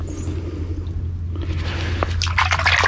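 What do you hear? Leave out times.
Muddy water splashing and dripping as a gloved hand swishes a small plastic emblem in it.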